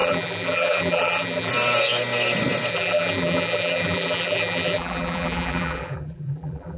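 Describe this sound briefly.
Chisel cutting an amur maackia burl pen blank spinning on a wood lathe: a dry scraping over the steady hum of the lathe.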